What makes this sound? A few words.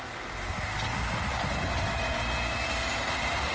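dump truck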